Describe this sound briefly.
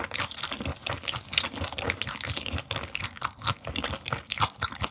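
Close-miked chewing of raw gizzard shad: a dense, wet crunching with many small clicks as the fish and its small bones are chewed.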